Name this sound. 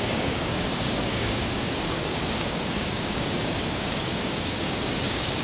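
bird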